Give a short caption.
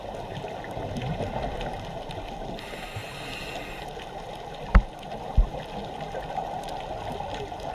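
Underwater sound through a dive camera housing: a steady bubbling, gurgling rush of water from scuba divers' exhaled bubbles, with a few short sharp knocks.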